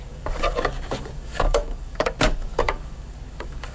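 Plastic housing of a Milwaukee M18 dual rapid charger being handled and turned onto its edge on a kitchen scale: rubbing and scraping with several sharp knocks, the loudest two in the middle.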